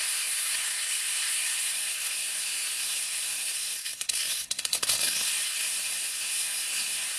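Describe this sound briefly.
High-voltage electric arcs across magnesium shavings, a steady harsh buzzing hiss.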